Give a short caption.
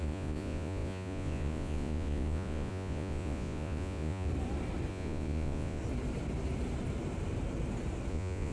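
Wind rumbling on the microphone over the steady hum of a busy open pedestrian plaza.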